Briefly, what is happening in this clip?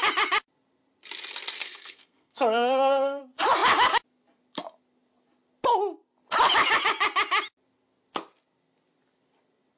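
A string of short, high-pitched comic voice clips and laughter, each starting and stopping abruptly with dead silence between them.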